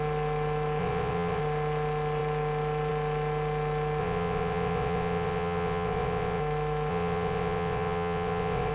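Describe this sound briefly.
Steady electrical hum made of several fixed tones, a low one strongest, holding unchanged at an even level with no breaks.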